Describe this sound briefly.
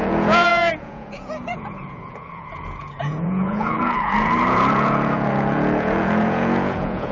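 Race car engine heard from inside the cabin, revving up and dropping back again and again as it accelerates and brakes through an autocross course. BFGoodrich g-Force COMP-2 A/S tires squeal through the corners in repeated stretches.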